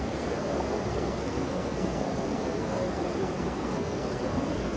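Heavy rain falling on a roof: a steady, even hiss.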